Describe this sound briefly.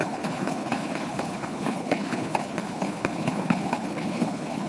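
Burning steel wool whirled in circles: a faint steady rushing with many small, irregular crackles and clicks.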